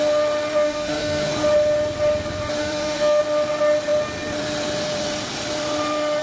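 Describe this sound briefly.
CNC router spindle running at a steady whine while its bit routes grooves into a wooden panel, with a hiss from the cutting over it.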